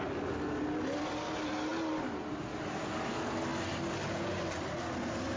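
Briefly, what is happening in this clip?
Several dirt-track race trucks' engines running together as they lap the oval, a steady drone whose pitch wavers and bends as the trucks accelerate and lift.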